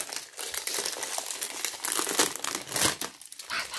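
Perfume packaging handled by hand while unwrapping a perfume box: a dense run of small crackles and rustles that thins out near the end.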